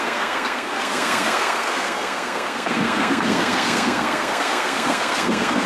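Small sea waves breaking and washing ashore, with wind buffeting the microphone; a little louder from about three seconds in.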